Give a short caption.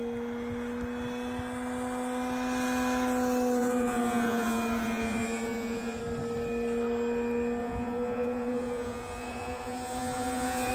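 Electric RC Pitts S2 biplane in flight, its Cobra brushless motor and propeller giving a humming whine.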